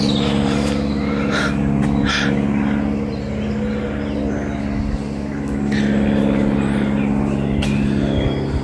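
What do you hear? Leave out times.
An engine running steadily, its low hum holding a constant pitch.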